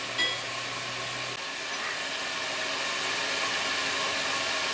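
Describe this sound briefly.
Hafco HM-54GV milling machine running, a steady mechanical whir with constant tones from the motor and spindle drive.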